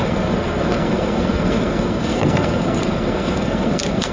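A plastic clamp meter being handled on a wooden bench over a steady low hum and hiss: one dull knock about halfway through, then a few sharp clicks near the end as the meter is picked up.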